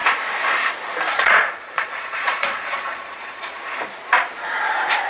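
Rustling of cloth against the microphone as the camera is handled, with one sharp, loud knock about one and a half seconds in and a lighter knock a few seconds later.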